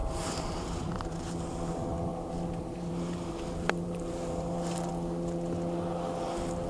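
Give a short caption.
A steady engine drone holding an even pitch, under low wind rumble on the microphone.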